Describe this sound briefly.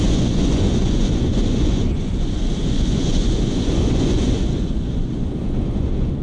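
Wind rushing over an action camera's microphone in flight under a tandem paraglider.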